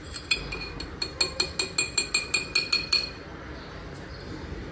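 A steel spoon clinking quickly against a steel or glass kitchen vessel, about a dozen ringing taps that come a little faster toward the end and then stop.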